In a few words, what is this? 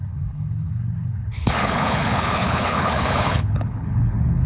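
gas torch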